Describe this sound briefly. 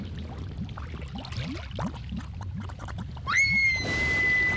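Rushing, gurgling water noise with short rising squeaks.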